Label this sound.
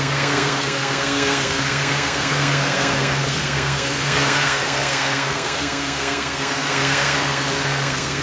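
pressure washer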